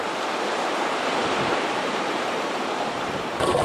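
Sea waves washing, a steady even rush of water. Near the end it gives way to louder splashing in shallow water.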